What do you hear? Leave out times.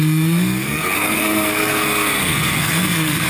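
Jet ski engine heard from on board, its pitch rising and falling again and again as the throttle is worked on and off through the turns, over the rush of spray and water against the hull.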